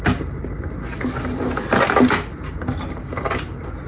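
Plastic clicks and knocks from a 3D-printed helmet faceplate being pushed down and handled on its hinge, with a sharp click early on and a short clattering rattle about two seconds in.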